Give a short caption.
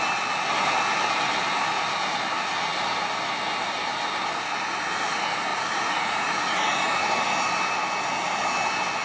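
Embossing heat gun running steadily, its fan blowing hot air in a constant rush with a faint whine, melting embossing powder on the outline of a watercolour painting.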